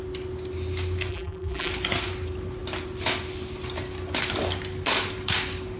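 Light clicks and metallic knocks from a black steel-wire Mainstays utility shopping cart being handled and set upright after its wheel is fitted, several scattered knocks with the loudest a little past four and a half seconds in.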